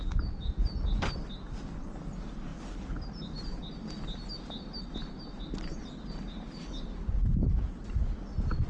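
A small songbird repeating a short chirp that alternates between two pitches, about three notes a second, in runs with short pauses, over a light outdoor hiss. A few low thumps come through, the loudest about seven and a half seconds in.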